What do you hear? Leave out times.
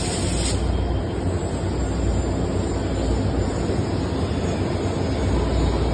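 Hydraulic compression-molding press running, with a steady low drone.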